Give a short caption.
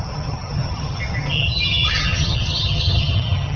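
Wild birds singing and calling.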